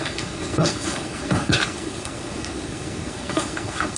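A few light knocks and clicks from a cardboard box and paper sheets being handled and set down. The loudest is about a second in, then two close together around a second and a half, with fainter ones near the end.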